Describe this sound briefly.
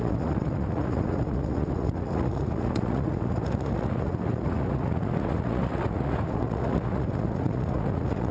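Wind buffeting the microphone of a camera riding along on an electric bike climbing under throttle: a loud, steady rumble.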